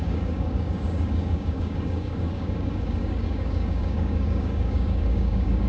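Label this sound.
boat engine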